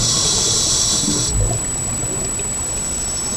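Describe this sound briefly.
A scuba diver breathing through a regulator underwater.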